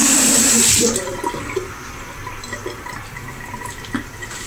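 A water tap running into a sink for about a second, then shut off.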